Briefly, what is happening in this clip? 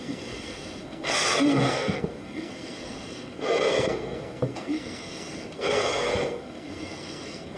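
A person blowing up a balloon by mouth.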